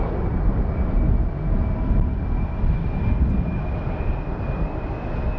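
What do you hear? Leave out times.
Jet airliner engines running as the aircraft passes: a continuous deep rumble.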